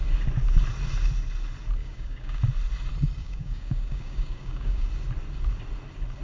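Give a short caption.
Wind buffeting the microphone of a helmet-mounted camera on a downhill ski run, with the hiss of skis sliding on packed snow swelling and fading from turn to turn.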